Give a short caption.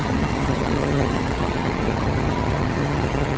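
Double-decker coach's diesel engine running as the coach drives past, a steady low rumble with road noise.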